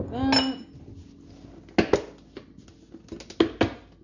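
Kitchen containers being handled: sharp clicks and knocks as the flour jar is set aside and the plastic clip latches of a snap-lid sugar container are unsnapped and its lid lifted, after a short voiced sound near the start.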